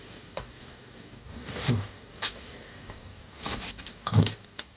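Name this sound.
human throat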